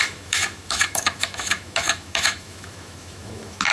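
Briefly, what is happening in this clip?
Hard clicks and clatter of a green adapter plate being seated and clamped onto a SkyWatcher Star Adventurer tracking mount.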